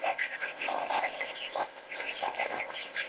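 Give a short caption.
Chickens in a coop going crazy, clucking in many short, overlapping calls.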